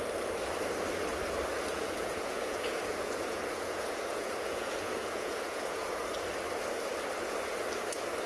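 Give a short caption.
Steady hiss of rain falling during a thunderstorm.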